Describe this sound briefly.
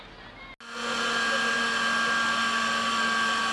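Steady whining hum of shipboard machinery, like a motor-driven fan or blower, heard in two cuts. In the first.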